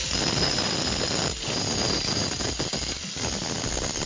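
Angle grinder grinding down a weld bead on steel angle bar: a steady high whine over harsh grinding noise, dipping briefly twice.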